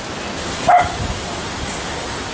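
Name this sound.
dog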